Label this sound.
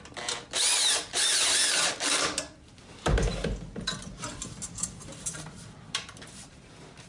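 cordless drill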